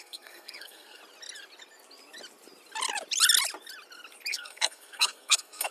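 Birds chirping: many short, high squeaky calls overlapping, with the busiest, loudest flurry about three seconds in.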